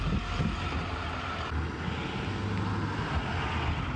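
Steady low rumble of a bus engine running at the open door, with a noisy hiss over it.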